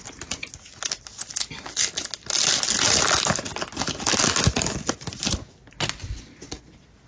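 Foil-lined trading-card pack wrappers crinkling as they are handled, louder in two bursts about two and a half and four and a half seconds in.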